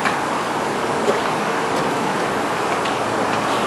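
Steady low hiss with a few faint, irregular small clicks scattered through it.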